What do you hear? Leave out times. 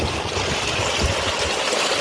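Water running steadily through the channels and over the ledges of a milky-white sulphur hot-spring pool.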